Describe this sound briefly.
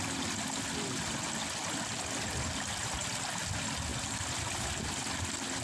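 Steady rush and trickle of water flowing in a small irrigation ditch.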